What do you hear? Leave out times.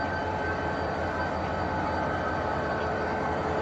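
A train rolling slowly past at close range, with a steady mechanical running sound and a constant whine from the locomotive that couples the streamlined carriages. It grows gradually louder as the locomotive draws near.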